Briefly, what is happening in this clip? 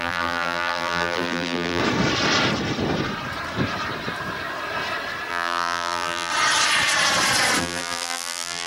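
Kingtech K140 turbine of an RC F1 Fortune jet running continuously in flight: a rushing roar with a high turbine whine.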